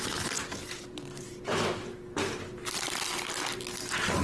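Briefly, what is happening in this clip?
Foil wrappers of 2022 Topps Series 1 jumbo card packs crinkling and rustling as the packs are handled and stacked by hand, with a couple of soft knocks as they are set down and squared up.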